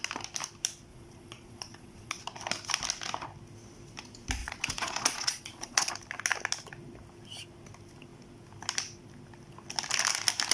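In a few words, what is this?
plastic packaging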